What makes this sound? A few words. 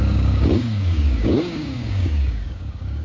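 motorcycle engine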